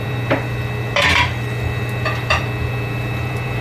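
Kitchenware clinking and knocking: a sharp clatter about a second in, with a few lighter knocks before and after it, over a steady low hum.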